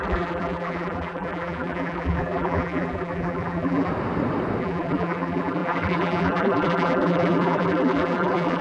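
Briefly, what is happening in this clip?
Sea surf washing up onto a sandy beach.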